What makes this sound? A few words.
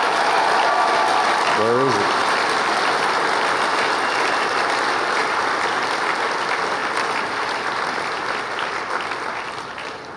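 applause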